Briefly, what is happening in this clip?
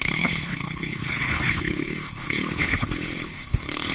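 KTM 950 V-twin motorcycle being ridden along a dirt track, its engine running steadily under wind and tyre noise.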